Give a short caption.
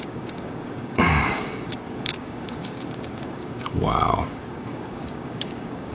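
Light scattered clicks and handling noise from a metal caliper being slid and set against a small hobby servo.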